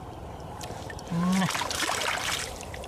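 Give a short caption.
Hands splashing and groping through shallow muddy floodwater: small drips and splashes.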